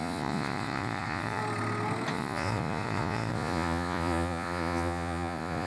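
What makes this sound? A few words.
backhoe loader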